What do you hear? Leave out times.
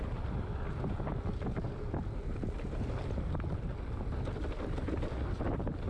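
Wind rushing over a handlebar-mounted action camera's microphone as a mountain bike rolls fast down a dry dirt trail. Tyre noise on dirt and leaves runs under it, along with frequent small rattles and knocks from the bike over bumps.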